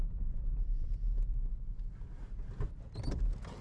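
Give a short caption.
Pickup truck engine running, with scattered knocks and rattles.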